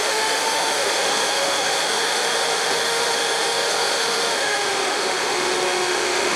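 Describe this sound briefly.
Vitamix blender motor grinding popped popcorn into flour.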